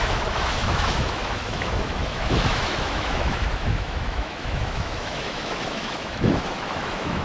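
Spring snowmelt runoff water rushing and splashing steadily, with wind buffeting the microphone in low rumbles.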